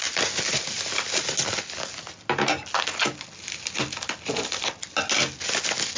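Bubble wrap and plastic wrapping crinkling and rustling in irregular crackles as it is pulled and cut open from around tubs of cloud slime.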